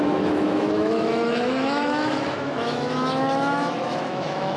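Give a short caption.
Lola T70 Mk3 coupé's Chevrolet V8 racing engine at full throttle on track, revs climbing and dropping back at each gearchange.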